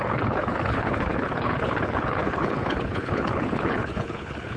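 Steady engine and road noise of a moving vehicle, heard from inside its cabin on a hill road, easing off slightly near the end.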